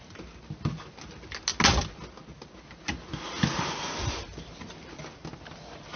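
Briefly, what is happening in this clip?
Plastic bottom panel of a Dell G3 3579 laptop being pried off by hand.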